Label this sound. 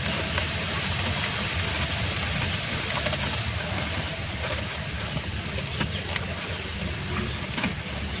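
background rumble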